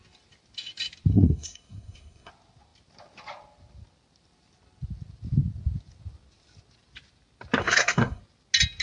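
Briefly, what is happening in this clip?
Handling sounds of a plastic satellite-dish LNB holder being fitted with small screws and bolts by hand: scattered sharp clicks and little rattles with low dull bumps, in several short bursts separated by quiet gaps.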